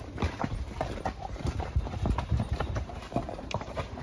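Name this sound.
horse hooves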